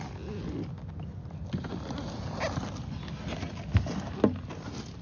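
Handling noise and rustle from a person climbing out of a car past its open door, with two sharp clicks about half a second apart a little before the end.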